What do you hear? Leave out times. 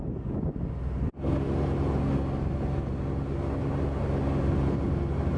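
Side-by-side off-road vehicle's engine running with wind buffeting the microphone.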